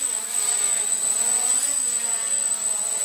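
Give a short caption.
Micro quadcopter's four Turnigy 1811 2900kv brushless motors spinning 5030 props in a hover, a buzzing whine whose pitch wavers up and down continually as the throttle is corrected. A thin steady high-pitched tone runs alongside.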